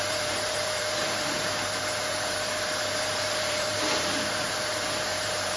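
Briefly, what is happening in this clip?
Canister vacuum cleaner running steadily, a constant whine over its airflow noise.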